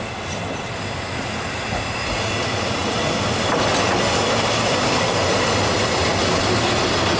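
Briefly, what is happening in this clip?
Shimabara Railway KiHa 22 diesel railcar passing close by, its engine running with a steady low hum.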